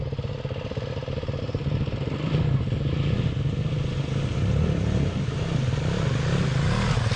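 Dirt bike engine revving as the bike rides through a shallow water crossing, with the hiss of splashing water. The engine grows steadily louder as the bike approaches.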